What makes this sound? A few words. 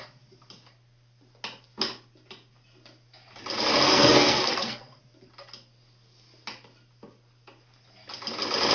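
sewing machine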